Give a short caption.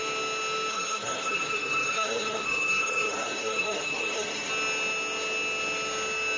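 CNC router spindle running steadily while its V-bit carves grooves into a wooden board: a constant whine made of several steady tones over a rough cutting noise.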